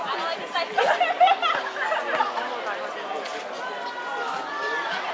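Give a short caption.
Several voices of players and onlookers talking and calling out over one another, not clear enough to make out words.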